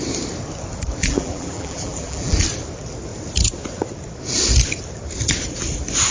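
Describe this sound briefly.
Scattered light clicks, taps and rustles of camping gear being handled while a tent is pitched, with a few sharper ticks.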